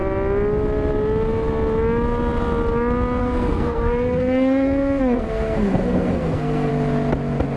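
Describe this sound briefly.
Yamaha FZ-09's 847 cc inline-three engine heard from the rider's seat while riding.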